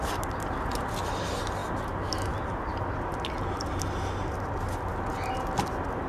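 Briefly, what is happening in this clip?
Electrical tape being wound by hand around a battery charger's transformer: scattered small crackles and clicks over a steady background hiss.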